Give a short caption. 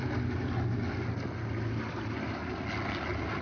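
A formation of World War II piston-engine warbirds, a twin-engine bomber among single-engine fighters, flying past with a loud, steady propeller drone.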